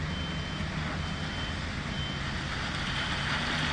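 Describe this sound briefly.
Heavy diesel engines of a Volvo L180D wheel loader and a Scania truck running, the engine note rising and falling as the machines work.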